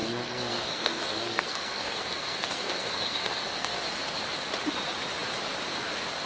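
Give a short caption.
Tropical rainforest ambience: a steady high-pitched calling chorus runs over a constant hiss, with a few faint clicks.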